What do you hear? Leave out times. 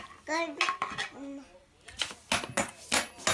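A toddler's brief vocal sound.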